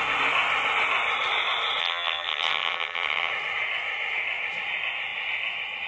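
An HO scale USRA 0-6-0 switcher and its passenger cars rolling close past, with a steady hissing rumble of wheels on rails. The sound fades as the train moves away.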